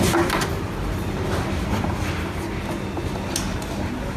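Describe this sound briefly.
Scattered light clicks and knocks of a screwdriver and screws handled against the opened plastic housing of a coffee machine.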